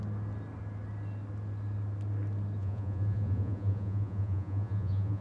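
A steady low mechanical hum, with a few faint ticks over it.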